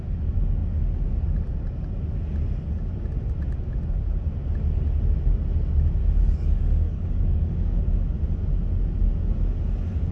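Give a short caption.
Steady low rumble of a car's tyres and engine heard from inside the cabin while driving on wet roads.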